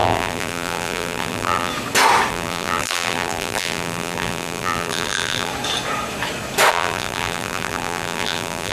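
A few sharp, loud clicks over quiet room tone: two about a second apart, a smaller one just after, and one more a few seconds later.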